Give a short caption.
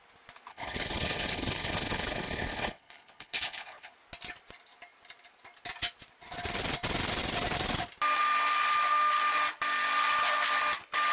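A string of workshop sounds in short cut-together pieces.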